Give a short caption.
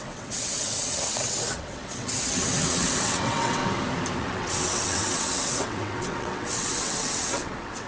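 Sata Graph3 airbrush with a 0.2 mm nozzle spraying paint in short hissing bursts.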